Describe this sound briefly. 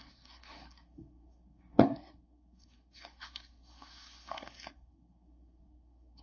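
Paper pages of a Bible rustling and being turned in short bursts while the reader looks up a passage.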